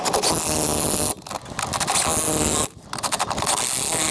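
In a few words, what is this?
impact wrench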